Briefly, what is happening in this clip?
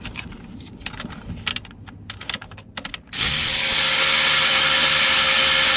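A hand ratchet clicking in irregular short strokes on a bolt.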